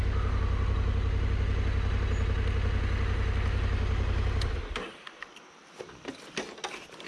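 Adventure motorcycle engine running steadily, then switched off about four and a half seconds in. After it stops come a handful of sharp clicks and knocks.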